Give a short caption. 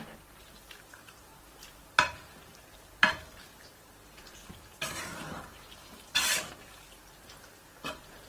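Plastic slotted spatula stirring and tossing noodles and vegetables in broth in a stone-coated wok: wet swishing strokes now and then, and a few sharp knocks of the spatula against the pan.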